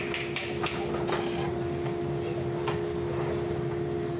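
A steady background hum with a few light clicks and taps from the phone being handled, clustered in the first second and a half, with one more near three seconds.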